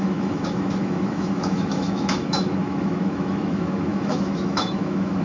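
Metal wok ladle clanking and scraping against a wok as noodles are stir-fried, a few sharp clanks standing out, two close together midway and one near the end, over a steady low hum of the kitchen's burners and extraction.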